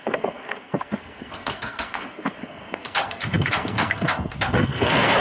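Clicks and rattles of an HFC HG-203 gas airsoft M11-style submachine gun replica being handled, its plastic and metal parts knocking and snapping together, coming faster as it goes on. Near the end there is a louder, noisy swish.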